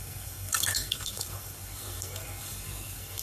Sound effects > Human sounds and actions
slurp water
drinking water from spoon
slurp, slurping, soup, spoon, water